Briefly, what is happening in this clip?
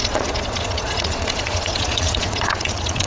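Eggs frying in a pan: a steady sizzle with scattered sharp pops and clicks.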